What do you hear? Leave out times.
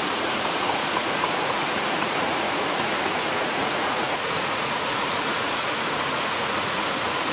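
Steady rushing of a rocky stream's flowing water.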